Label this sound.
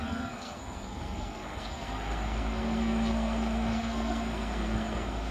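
reach stacker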